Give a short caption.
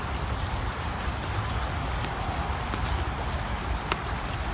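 Steady rush of a creek's running water, with a couple of faint clicks.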